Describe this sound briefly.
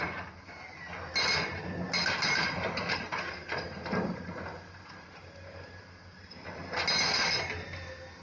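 Komatsu PC200-class hydraulic excavators working rock.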